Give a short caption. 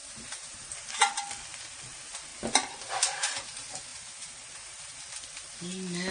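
Black bean burger patties sizzling in a frying pan. A utensil scrapes and clicks against the pan several times as the patties are lifted out.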